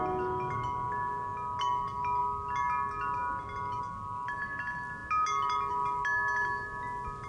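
Metal tubular wind chime ringing, its tubes struck at irregular moments, several clear tones overlapping and ringing on.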